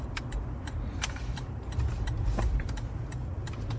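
Low engine and road drone heard inside a Toyota Prado's cabin as it drives around a corner, with scattered light clicks and ticks over it.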